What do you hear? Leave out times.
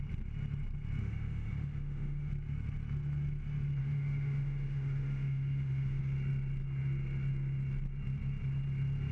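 Motorcycle engine running at a steady cruise, heard from on the bike.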